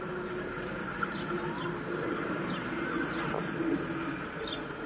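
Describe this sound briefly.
Small birds chirping again and again in short, high, falling notes over the steady distant hum of a tractor and a bale loader working in the field, with a few faint knocks.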